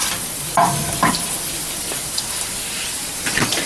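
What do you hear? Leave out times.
Small hot chili peppers sizzling in hot vegetable oil in a frying pan, a steady high hiss.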